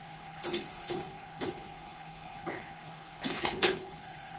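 A handful of irregular metal clicks and knocks from hands working a lathe's three-jaw chuck and workpiece, the loudest near four seconds in, over a faint steady hum.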